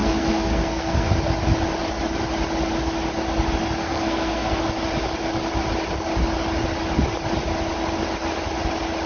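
A van's engine idling at a steady pitch, with an uneven low rumble underneath.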